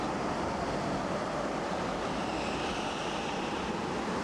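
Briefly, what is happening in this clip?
Several go-karts running on an indoor track, their engines making a steady dense drone. High-pitched squeals of tyres sliding through the turns cut in several times.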